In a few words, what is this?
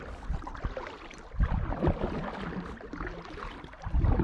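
paddling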